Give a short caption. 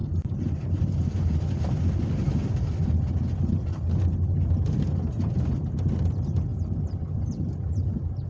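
Low, steady rumble of a car driving slowly, heard from inside the cabin: engine and tyre noise on an uneven dirt road.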